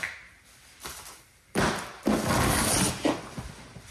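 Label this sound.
dog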